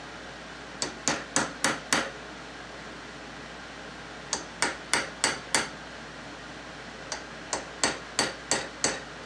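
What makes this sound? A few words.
hammer and punch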